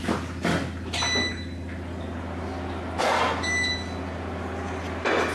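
Kitchen clatter: cookware and cupboard bumps and scrapes, the loudest two near the middle and near the end, over a steady low hum, with two short high beeps in between.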